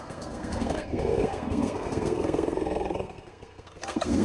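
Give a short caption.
Enduro dirt bike engines revving in short bursts.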